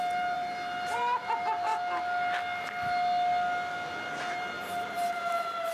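A factory siren sounding one long, steady wail, the signal for the lunch break. Its pitch sags slightly near the end.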